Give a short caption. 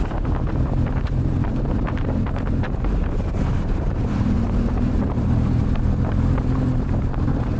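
Tuk-tuk engine running loudly under way.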